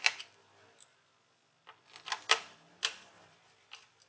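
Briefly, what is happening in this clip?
Irregular small clicks and scrapes of a screwdriver driving two small screws into a plastic laptop chassis to fasten its battery.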